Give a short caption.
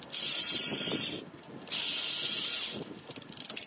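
Cordless power tool with a socket extension spinning out the 11 mm bolts of a Briggs & Stratton 5 HP engine's crankcase cover.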